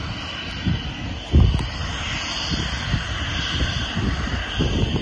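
Dassault Falcon 2000EX business jet taxiing at a distance, its twin turbofans giving a steady whine and hiss over an uneven low rumble, with a single thump about one and a half seconds in.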